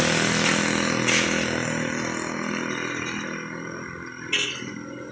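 A motorcycle engine running close by, then fading away as it moves off. A short sharp clack about four seconds in.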